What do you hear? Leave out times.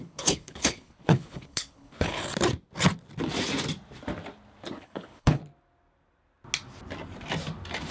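A cardboard shipping box and its packaging being opened and handled: a quick, irregular run of scrapes, taps and thuds.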